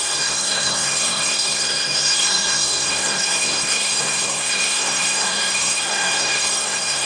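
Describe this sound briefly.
Serra Alpina KE 90 band sawmill, driven by an 18.5 kW electric motor, cutting through a log with a steady sawing noise.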